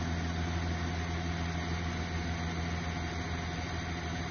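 Milling machine spindle at about 1,000 RPM driving a well-worn 3/8-inch solid carbide end mill through 440C stainless steel at a slow feed: a steady hum under the hiss of the mist coolant spray.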